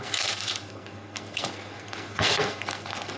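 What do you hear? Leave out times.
Metal bench scraper chopping through a thin sheet of baked marzipan biscuit on baking paper over a metal tray: irregular crisp cuts, scrapes and taps, with some paper crinkling. A low steady hum runs underneath.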